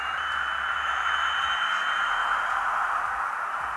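Hornby HST model's HM7000 sound decoder playing the diesel power-car sound as the consist pulls away under throttle: a steady hiss of engine noise with a steady high whine that steps up slightly just after the start and fades near the end.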